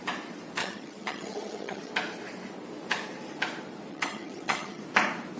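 Chalk writing on a chalkboard: a string of about eleven sharp taps, roughly two a second and unevenly spaced, as the chalk strikes the board with each stroke of a word.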